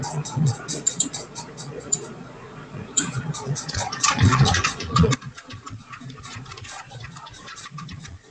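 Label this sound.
computer keyboard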